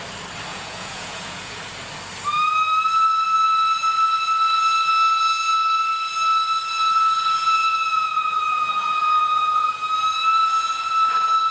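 Steam locomotive hissing steam, then sounding one long, steady whistle blast that starts abruptly about two seconds in and holds for about ten seconds, wavering briefly just before it stops.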